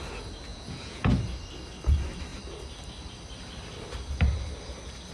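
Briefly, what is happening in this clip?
Steady night chorus of insects, several high-pitched calls holding constant. Three short sharp knocks cut through it.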